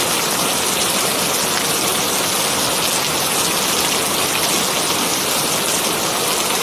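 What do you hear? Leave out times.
Steady rain falling, an even hiss of countless drops that holds at one level without letting up.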